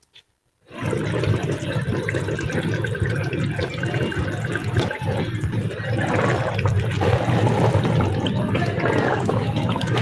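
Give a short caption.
Chickpea and egg curry bubbling and sizzling in a pot on the stove.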